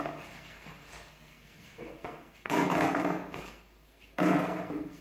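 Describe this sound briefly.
Hollow plastic ball-pit balls dropped into a water-filled toilet bowl.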